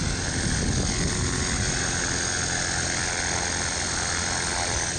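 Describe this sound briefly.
Align T-Rex 450 electric RC helicopter flying low: a steady whine from its brushless motor and gears with the whir of the rotor blades.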